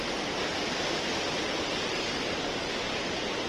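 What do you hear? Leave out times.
Fast-flowing mountain water rushing steadily, an even hiss that holds throughout.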